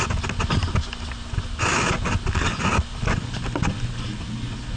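Handling noise from an action camera pressed against woven wicker: irregular scraping and clicking, loudest in a burst about two seconds in.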